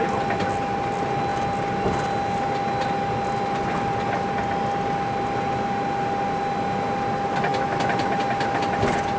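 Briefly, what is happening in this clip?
Steady flight-deck noise of an Airbus A321 taxiing.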